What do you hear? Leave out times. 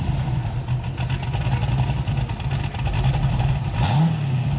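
Car engine running at idle with brief revs.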